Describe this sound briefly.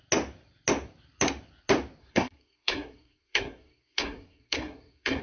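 Insects trilling steadily.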